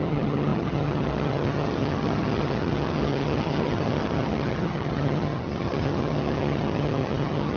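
River water rushing over rocks and small rapids, a steady whooshing rush.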